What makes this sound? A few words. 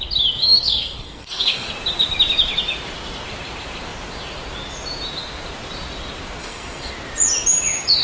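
bird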